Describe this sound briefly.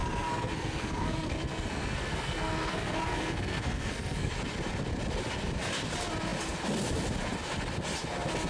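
Passenger train running at high speed, heard from aboard a coach: a steady loud rush of wheels, track and wind with clickety-clack.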